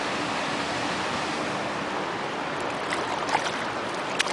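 Steady rush and splash of water around a small boat moving along a canal, with a few faint clicks in the second half.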